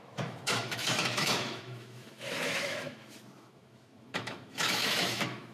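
Metal baking trays sliding onto oven racks, with metal-on-metal scraping and clattering in several spells.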